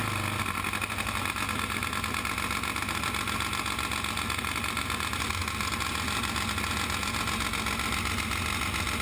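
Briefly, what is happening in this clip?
Top Fuel Harley drag bike's nitro-burning V-twin engine running at idle through its open pipes, loud and steady, heard from the rider's helmet.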